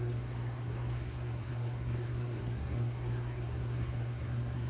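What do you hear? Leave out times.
A steady low hum, unchanging throughout, with no distinct footsteps standing out.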